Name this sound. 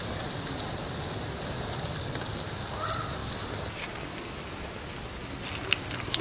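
frying oil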